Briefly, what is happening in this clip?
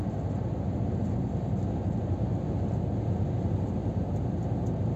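Scania R500 truck cruising on a motorway, heard from inside the cab: a steady low engine drone mixed with tyre and road noise.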